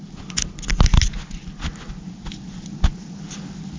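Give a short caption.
Rustling and handling noise inside a tent.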